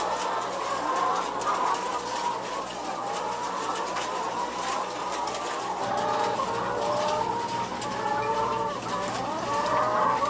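A large flock of battery-caged hens clucking all together, many short calls overlapping continuously, over a steady low hum.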